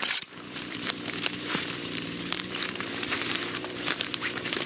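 Footsteps crunching and crackling through dry leaf litter, twigs and brush on a forest floor, irregular and close. A faint steady low hum runs underneath.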